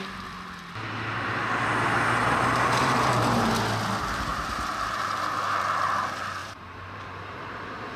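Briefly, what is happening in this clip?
The 2021 Audi S3 Sportback's 2.0-litre turbocharged four-cylinder petrol engine in a string of drive-bys, the engine note rising and falling as the car drives past again and again.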